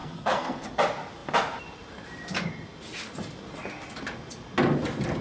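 Light clicks and knocks as the wiring connectors are handled, then a washing machine's metal top panel being set down and slid back into place, with a heavy clunk nearly five seconds in.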